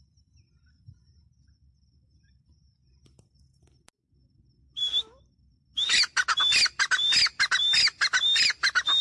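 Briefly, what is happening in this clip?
Grey francolin calling.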